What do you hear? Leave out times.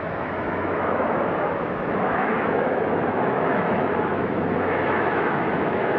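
Boeing 777-300 jet airliner on its landing roll on a snowy runway.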